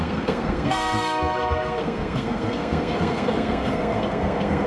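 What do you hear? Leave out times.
Diesel freight locomotives passing close by, engines running with a steady, rhythmic clatter of wheels over the rail joints.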